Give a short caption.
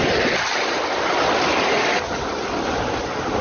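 Small waves breaking and washing up a sandy shore, with wind buffeting the microphone.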